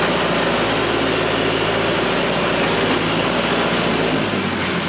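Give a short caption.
Tractor engine running steadily while the tractor is driven, with clanks and rattles from the loader and frame.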